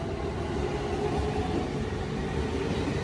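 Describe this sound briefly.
Electric commuter train pulling out along the platform, with a whine from its motors rising slowly in pitch over the rumble and clatter of its wheels.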